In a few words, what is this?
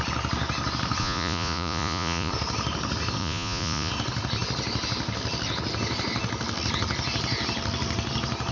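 engine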